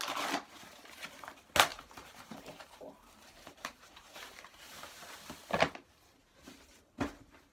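Rustling and crinkling of packaging as a small rolled rug is unwrapped and unrolled, with three sharp crackles standing out.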